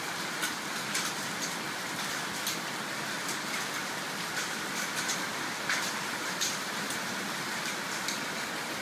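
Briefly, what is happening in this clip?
Hail and rain falling on a sheet-metal roof: a steady hiss of rain with scattered sharp pings of hailstones striking the metal.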